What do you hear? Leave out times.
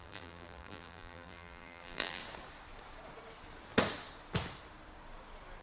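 Three sharp slaps of a body and hands striking a gym mat as a partner is thrown down during a martial-arts takedown.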